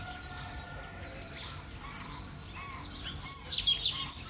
amb - outdoor rooster birds
ambiance, ambience, ambient, background-sound, birds, farm, field-recording, forest, galiza, nature, rooster, soundscape